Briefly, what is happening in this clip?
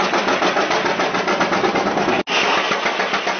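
Advance-Rumely steam traction engine running under load, its exhaust beating out rapid, even chuffs.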